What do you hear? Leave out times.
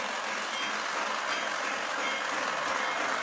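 Lionel Pennsylvania Flyer Lion Chief O-gauge electric toy train running around its track: a steady loud rumble of the locomotive's motor and wheels on the track.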